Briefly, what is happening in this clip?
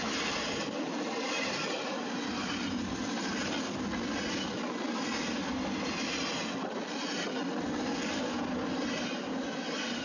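Canadian Pacific intermodal train's double-stack container well cars rolling past at close range: a loud, steady rumble of steel wheels on rail, broken by repeated clicks as the wheels cross rail joints.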